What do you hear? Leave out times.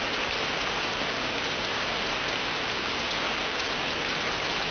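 Steady rain falling: an even hiss of rain on a surface, with scattered sharper drop ticks.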